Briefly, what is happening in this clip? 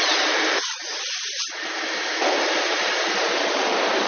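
Leadwell VE-32i CNC machining centre drilling under flood coolant: a steady hiss of coolant spray with the machine running.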